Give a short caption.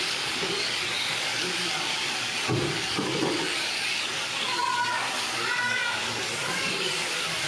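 Several electric Tamiya M-03 mini RC cars racing on carpet, their motors and gears whining in repeated rising and falling glides as they accelerate and brake through the turns, over a steady high hiss.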